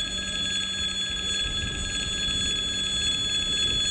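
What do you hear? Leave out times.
Level-crossing warning signal ringing steadily while a freight train rolls through the crossing with a continuous rumble of wagons on the rails.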